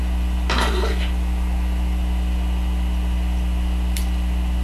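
Steady electrical mains hum, with a short soft noise about a second in and a faint tick near the end, then a sharp knock right at the very end.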